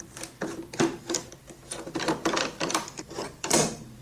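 Metal screw clamps being loosened and taken off a plywood frame: a run of irregular clicks and knocks, with one louder knock near the end.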